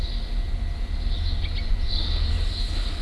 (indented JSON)
{
  "title": "沙港村, Huxi Township - Small village",
  "date": "2014-10-22 08:29:00",
  "description": "Small village, Traffic Sound, Birds singing",
  "latitude": "23.61",
  "longitude": "119.63",
  "altitude": "11",
  "timezone": "Asia/Taipei"
}